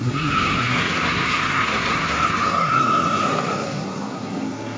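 Car engine revving up and holding high while the tyres squeal, as in a burnout. The squeal stops about four seconds in and the engine runs on.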